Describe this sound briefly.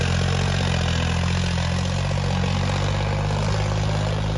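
John Deere 5310 tractor's diesel engine working hard at full throttle as it drags a cultivator through the soil, a steady, loud low drone.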